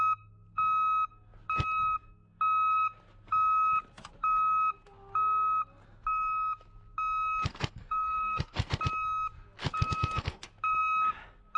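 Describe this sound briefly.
Airsoft bomb prop beeping steadily after being planted.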